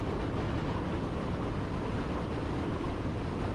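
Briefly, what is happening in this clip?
Steady rush of white water pouring over boulders in a rainforest creek's cascades below a waterfall, loud and unbroken.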